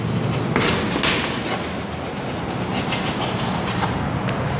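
Chalk writing on a chalkboard: a steady scratching of strokes, with a couple of sharper taps about a second in.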